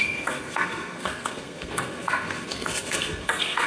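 Table tennis rally: the plastic ball clicking off the bats and the table in a quick, uneven run of hits, roughly two to four a second. A brief squeak sounds near the start.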